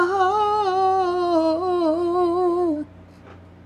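A woman humming a cappella, holding one long note with a slight waver that drifts down a little and ends about three seconds in.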